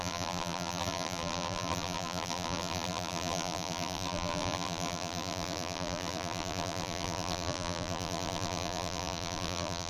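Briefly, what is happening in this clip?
Diesel generator engine running steadily, with a fast, even firing beat that holds throughout.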